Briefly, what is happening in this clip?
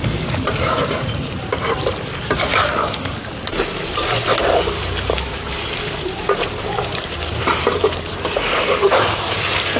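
Chicken pieces sizzling as they fry in a large metal pot, stirred with a slotted metal spatula that scrapes and clinks against the pot at irregular intervals.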